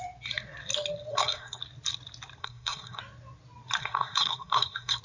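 Hands pressing and kneading clear slime in a glass bowl: irregular wet clicks, squelches and small pops.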